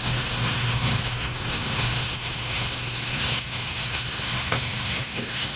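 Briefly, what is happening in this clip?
Pieces of meat frying in a nonstick pan, sizzling and crackling while a wooden spatula stirs them.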